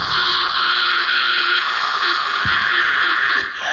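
Live rock concert sound without the full band: sustained, wavering high tones ring over the hall. One dull thump comes a little past halfway, and a falling glide near the end.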